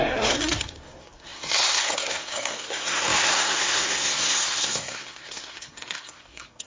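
Water poured into a paludarium's shallow water section over gravel, a steady splashing pour for about three seconds, followed by a few scattered light ticks.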